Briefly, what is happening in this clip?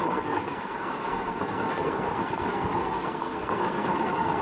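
Onewheel XR electric board rolling over a loose gravel trail: the tyre crunching and popping on the gravel in a continuous patter of small ticks, over a steady whine from the hub motor.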